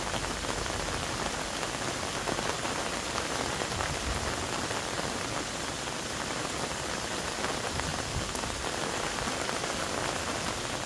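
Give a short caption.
Steady, even patter of falling water.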